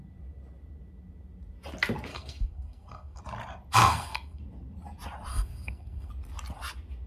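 A Boston terrier playing fetch with a rubber ball: a few short scuffs and knocks as the ball is tossed and retrieved, the loudest about three and a half seconds in. Near the end come several soft mouthing sounds as the dog jumps up and drops the ball from its mouth onto the sofa.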